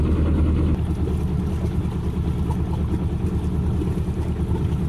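A sailboat's engine running, its note dropping and getting quieter about a second in, then carrying on as a lower, pulsing run.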